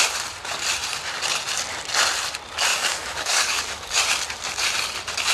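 Footsteps crunching through a thick layer of fallen dry autumn leaves on a woodland trail, a crunch and rustle with each step at a walking pace.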